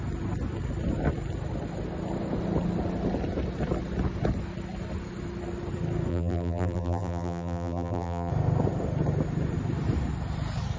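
Piaggio MP3 three-wheeled scooter running on a downhill ride, a steady low engine hum mixed with wind rushing over the microphone. Oncoming motorcycles pass near the end.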